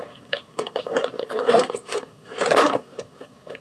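Coated canvas of a Louis Vuitton Neverfull BB and a Zippy Wallet rustling, creaking and scraping as the full-size wallet is forced into the small tote and will not fit, with scattered small clicks. The loudest rustle comes about three-quarters of the way through.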